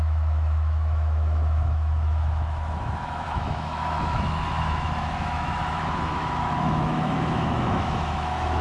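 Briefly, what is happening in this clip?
John Deere 7610 tractor's diesel engine running while working, its note shifting several times as the load changes, with a thin steady whine at times.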